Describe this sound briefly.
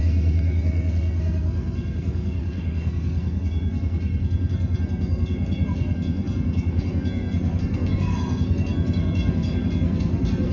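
Passenger coaches of a Coaster commuter train rolling steadily past a grade crossing, their wheels clicking over the rail joints.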